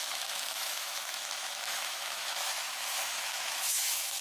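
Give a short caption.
Tofu, shredded carrot and cavolo nero sizzling in oil in a frying pan as they are stir-fried.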